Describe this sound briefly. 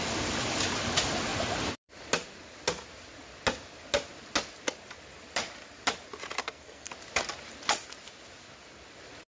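Running stream water with a steady rush, broken by several abrupt cuts. In its quieter middle stretch come many short, sharp clicks and knocks.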